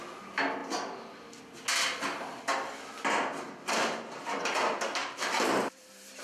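The sheet-metal back cover of a plasma TV being shifted and set into place on the set, giving a run of about eight knocks and clanks with short rings. The loudest clank comes just before six seconds in, then the knocking stops.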